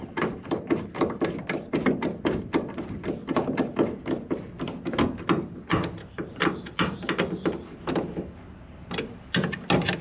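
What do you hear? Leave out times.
Screws being driven by hand with a screwdriver into a metal electrical box and cover plate.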